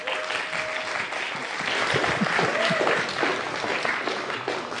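Audience applauding, building and then tapering off near the end.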